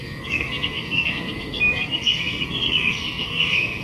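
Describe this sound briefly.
A dense chorus of many small birds chirping and twittering continuously, with short overlapping trilled calls.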